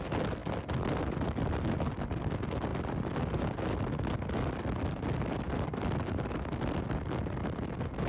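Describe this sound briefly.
Steady wind rush buffeting the microphone of a Lifan LF250-D-E V-twin cruiser motorcycle at highway speed, with its engine and road noise underneath.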